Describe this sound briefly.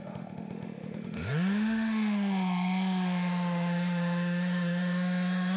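Gas top-handle chainsaw cutting into a sweet gum limb.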